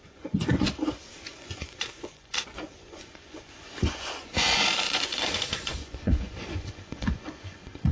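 Scattered knocks, taps and rustling of things moving inside a wooden cabinet, with a dense rustling stretch lasting about a second and a half a little after four seconds in and a cluster of knocks near the end.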